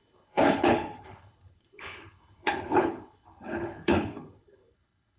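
A metal ladle clanking against an aluminium pressure cooker as oil is ladled into the pot: two loud clanks just under half a second in, then several softer knocks over the next few seconds.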